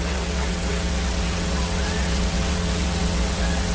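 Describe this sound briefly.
Steady electrical mains hum from the sound system.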